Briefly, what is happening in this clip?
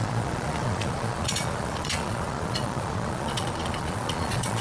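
Scattered light metallic clicks and taps as the parts of a Svea 123 brass camp stove and its brass windscreen are handled.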